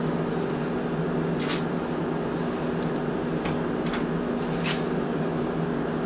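Steady low hum made of a few constant tones, with several faint light clicks scattered through it.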